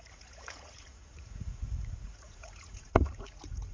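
Hooked carp splashing and thrashing at the surface as it is played in toward the landing net, with a sharp knock about three seconds in, over a steady rumble of wind on the microphone.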